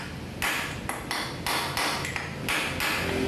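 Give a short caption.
Ball-peen hammer striking a punch held against the aluminium gearbox cover of a Yamaha NMAX scooter.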